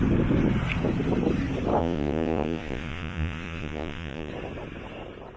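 Outdoor ambience with wind on the microphone and faint crowd noise, fading out steadily to silence.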